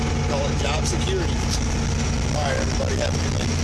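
Heavy equipment's diesel engine running steadily, heard from inside the cab, with a few short voice sounds over it.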